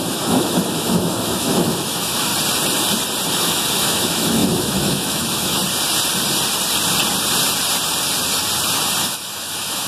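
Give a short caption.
Heavy rain pouring steadily in a thunderstorm.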